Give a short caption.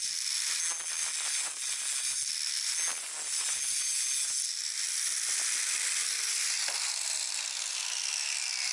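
Electric angle grinder cutting through a steel nut welded onto a washer. The motor's whine falls in pitch several times as the disc bites into the metal.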